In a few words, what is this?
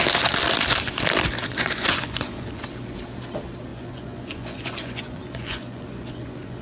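plastic wrapper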